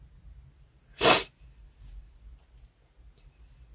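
A single short, sharp breath noise from a person close to the microphone, about a second in; otherwise only low background rumble.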